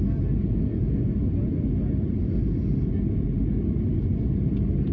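Steady low rumble of engine and airflow noise inside the cabin of a Boeing 757-200 descending on approach to land.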